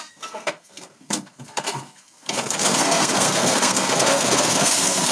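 A large square sheet-metal tin knocking and clattering as it is picked up and handled. About two seconds in it breaks into a loud, continuous rattle as it is shaken, which stops suddenly near the end.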